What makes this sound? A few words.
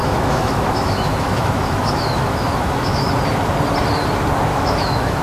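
bird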